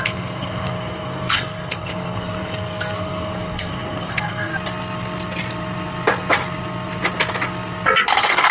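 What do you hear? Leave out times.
Scattered light clinks of steel pipe being handled and clamped.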